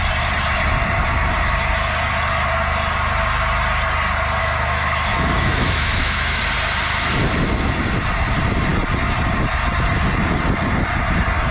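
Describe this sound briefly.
LNER A4 Pacific steam locomotive standing with a steady hiss of steam over a low hum.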